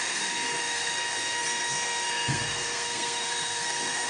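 Electric woodworking power tool running steadily with a high whine while wooden cutting boards are sanded and shaped. A dull thump about two and a half seconds in.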